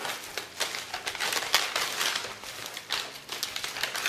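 Packaging crinkling and rustling in irregular bursts as items are handled in a gift box.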